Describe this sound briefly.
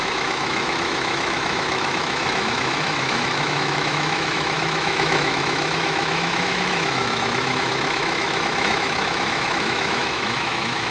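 Chainsaw engine running.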